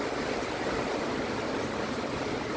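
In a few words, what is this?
rain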